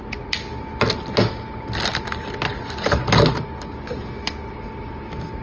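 Felt-tip markers being handled on a tabletop: a string of sharp clicks and taps, the loudest about a second in, and a heavier knock about three seconds in.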